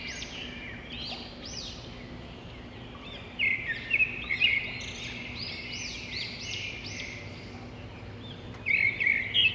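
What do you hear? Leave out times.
A metal spoon beating dalgona coffee paste by hand in a mug as it thickens into foam.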